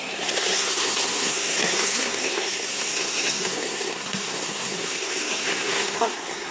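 N scale Bachmann 2-8-0 Consolidation model locomotive running along the track: a steady hiss from its small motor and wheels, with a few faint clicks.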